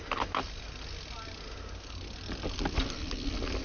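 Niner Jet 9 RDO mountain bike rolling over dirt singletrack, with sharp knocks and rattles as it hits bumps and roots, over a steady low rumble of wind and ride noise on the camera microphone.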